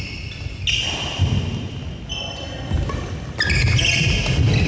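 Badminton doubles rally: court shoes squeaking sharply on the court floor four or five times, mixed with quick racket hits on the shuttlecock and thuds of footwork, busier in the second half.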